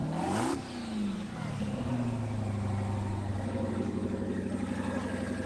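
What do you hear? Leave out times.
Supercharged HEMI V8 of a Dodge Challenger, fitted with twin turbos as well, idling.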